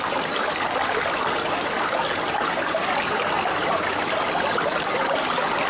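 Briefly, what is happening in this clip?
Shallow river water rippling and babbling steadily over rocks.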